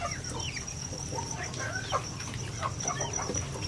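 Chickens clucking and cheeping in short, scattered calls, over a steady high-pitched whine.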